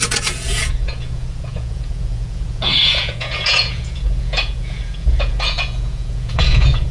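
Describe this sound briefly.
Iron weight plates on plate-loaded dumbbells clinking and rattling against their handles as the dumbbells are lifted.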